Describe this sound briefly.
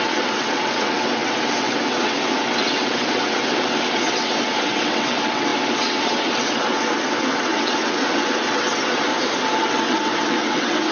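Semi-automatic facial tissue production line running: a loud, steady machine noise with a constant tone sounding through it and faint scattered ticks.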